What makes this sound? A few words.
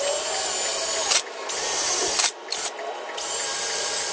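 cordless drill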